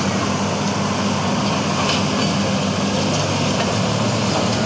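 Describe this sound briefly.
Diesel engines of Caterpillar D10N bulldozers and 651E scrapers working together, making a loud, steady heavy-machine drone.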